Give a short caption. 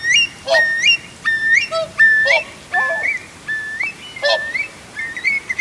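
Many birds calling over one another in short, repeated calls, some low and some high.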